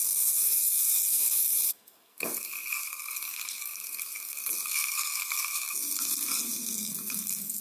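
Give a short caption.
Butter and pollock roe sizzling in a nonstick saucepan.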